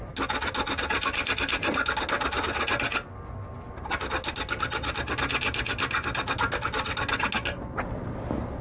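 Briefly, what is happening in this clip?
A hand file rasps back and forth over a brazed patch on a steel air-compressor tank in quick strokes, with short pauses.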